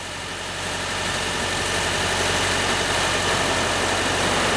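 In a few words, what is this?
engine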